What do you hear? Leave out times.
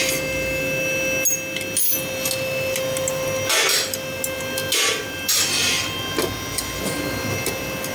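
Turbocharger parts being handled on a metal workbench: irregular clinks and knocks as the compressor housing is moved and set down and a small wrench works a bolt, over a steady background hum.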